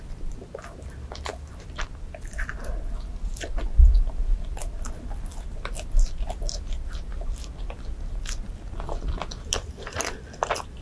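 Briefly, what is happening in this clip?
A person biting into and chewing a Krispy Kreme doughnut close to the microphone: irregular wet mouth clicks and chewing sounds.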